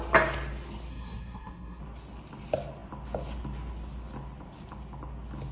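A metal spoon stirring a thick mix of melted dark chocolate, chopped nuts and coconut in a mixing bowl: soft scraping, with two light clicks of the spoon against the bowl about halfway through. A brief voice sound comes right at the start.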